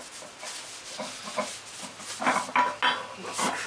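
Rag rubbing linseed oil into a wooden hammer handle, with the steel hammer head shifting on the anvil: soft rubbing and a few light knocks and clinks, the sharpest about three seconds in.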